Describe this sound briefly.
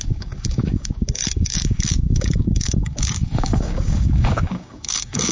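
Spinning fishing reel under load from a heavy fish: rapid, irregular mechanical clicking and ratcheting as the reel is worked, over a low rumble of rod and glove handling.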